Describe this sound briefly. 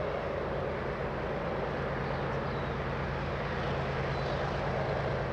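A diesel locomotive's engine working at full power.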